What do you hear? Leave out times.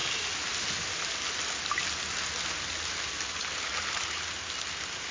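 Steady fine crackling and trickling of shallow muddy water as hands work through wet mud and water, sounding like light rain. A few faint short high chirps come in over it.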